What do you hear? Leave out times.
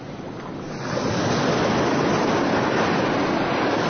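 Ocean surf.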